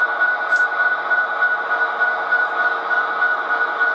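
Sound decoder of an HO-scale SD70ACe model locomotive playing a diesel engine idling through its small on-board speaker: a steady hum with a constant high whine on top.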